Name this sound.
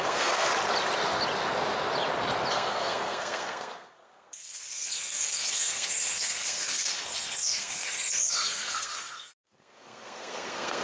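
waves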